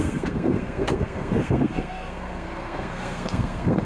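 Camera handling noise as the camera is carried: irregular knocks and rustles, with a sharp click about a second in, over a steady low hum.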